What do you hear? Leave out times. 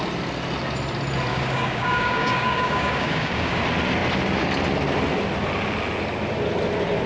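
Electric tram running: a steady hum and rumble from the motors and wheels on the rails, with a few sharp clicks and knocks from the track.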